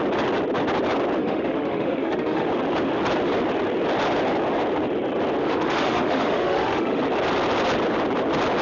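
Wind buffeting the microphone, loud and steady, over small ocean waves breaking and washing up the sand.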